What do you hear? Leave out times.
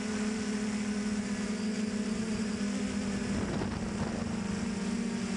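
DJI Flamewheel 450 quadcopter's electric motors and propellers buzzing steadily, heard up close from the camera mounted on the craft, the pitch shifting slightly as it manoeuvres.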